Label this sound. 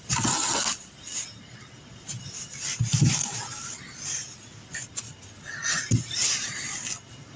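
needle and thread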